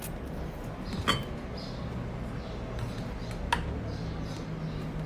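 Two light, sharp clicks, about a second in and again near four seconds, with a few fainter ticks over a low, steady hum.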